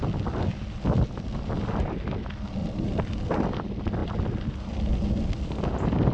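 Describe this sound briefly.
Wind buffeting the microphone of a handlebar-mounted camera on a moving bicycle: a low, uneven rumble with irregular gusts.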